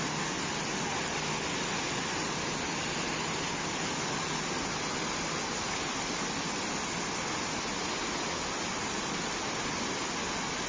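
Steady rush of river water pouring through the open sluice gates of a dam.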